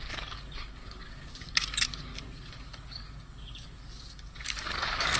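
Eurasian jay foraging in a wicker basket of seed mix: seeds and husks rustling and crunching as it pecks, with a couple of sharp clicks about one and a half seconds in and a longer rustle near the end.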